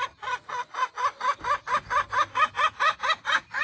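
Chicken clucking in a fast, steady run of short calls, several a second.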